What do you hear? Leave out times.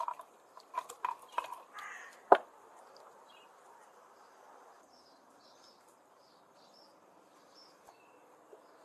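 Small birds chirping faintly now and then.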